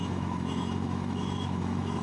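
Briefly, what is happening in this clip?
JCB 3DX backhoe loader's diesel engine running steadily, with its reversing alarm beeping at an even pace over it.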